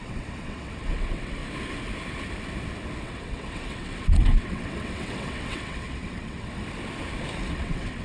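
Water rushing and spraying along the hull of a sailing yacht running fast under spinnaker, a steady wash of bow wave and wind. A loud, low thump about four and a half seconds in.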